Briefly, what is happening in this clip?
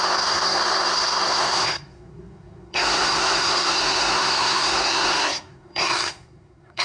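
DCK KDJZ03-13 cordless brushless drill-driver in low gear, screw mode, driving a 2-inch, thick-shank screw into mahogany. The motor whines steadily in several long runs with short pauses between them.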